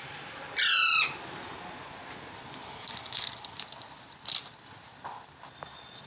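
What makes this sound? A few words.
parakeet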